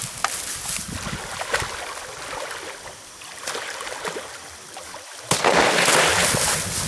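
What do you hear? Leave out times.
Water sloshing and lapping around a drifting boat.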